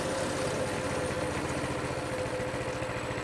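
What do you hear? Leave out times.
Coleman CT200 mini bike's single-cylinder engine idling steadily at about 1600 rpm with the throttle return spring removed. At this idle the centrifugal clutch stays disengaged.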